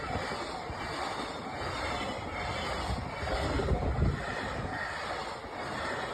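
Freight train of Koki container flatcars rolling past at close range: steel wheels running on the rails make a steady heavy rumble, which swells briefly about three and a half seconds in.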